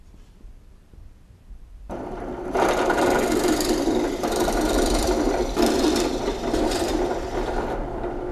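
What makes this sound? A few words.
drill press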